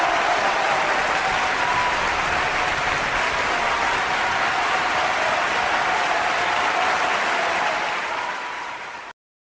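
Crowd applause with faint cheering, fading out near the end and then cutting off abruptly.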